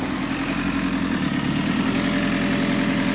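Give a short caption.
A 2013 JCB 3CX Sitemaster backhoe loader's four-cylinder diesel engine idling steadily.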